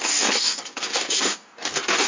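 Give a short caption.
Metal hand tools clattering and clinking as someone rummages through a box full of tools. The jangle is near-continuous.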